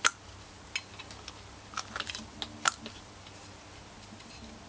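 Small two-stroke engine parts, a piston and aluminium crankcase, being handled: a scattered run of sharp clicks and light taps over the first three seconds, then only faint handling noise.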